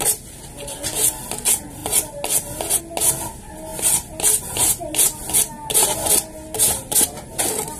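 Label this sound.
scraping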